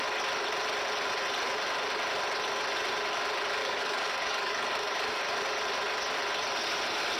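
Drill press running steadily with a valve guide spinning in its chuck while it is worked down by hand to size, the motor's hum mixed with the rasp of the metal being abraded. The noise cuts off suddenly near the end.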